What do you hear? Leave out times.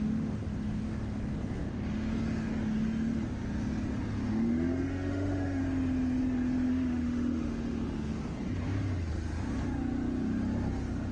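ATV engine running at a steady cruising pace, its note held level for long stretches and rising and dipping a few times as the throttle is opened and eased.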